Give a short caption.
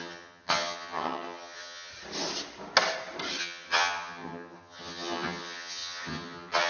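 Drywall taping knife scraping along Strait Flex tape and joint compound in about six strokes, each starting sharply and fading.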